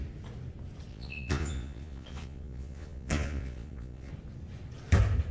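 A volleyball being struck four times during a rally, one hit every second and a half or so, each echoing around a large gym hall; the last, near the end, is the loudest.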